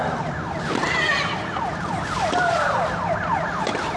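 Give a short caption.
Tennis rally.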